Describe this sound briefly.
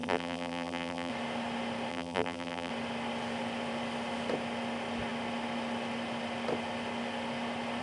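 Chinese diesel heater in its shutdown cycle.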